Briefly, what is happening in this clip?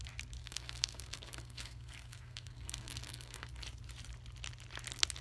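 Bead-filled slime being squeezed and kneaded in the hands, giving an irregular crackling and popping as the beads squish together.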